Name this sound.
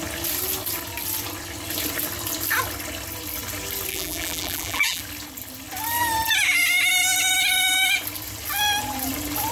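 otter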